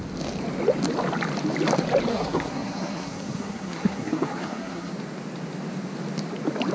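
Water lapping around a small fishing boat, with scattered light knocks and clicks from the hull and gear being handled.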